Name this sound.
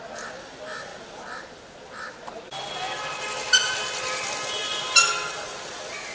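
crow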